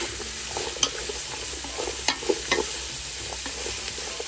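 A wooden spatula stirring and turning chunks of squash, eggplant and green beans in a stainless steel pot, with irregular scrapes and knocks over a steady sizzle of the vegetables sautéing.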